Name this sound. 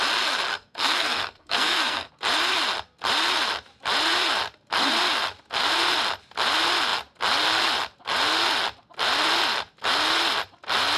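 hammer drill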